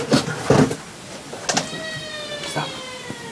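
Hands handling a package: a few sharp rustles and clicks, the loudest about half a second in. After that comes a faint drawn-out whine that slowly falls in pitch, then a couple of light ticks.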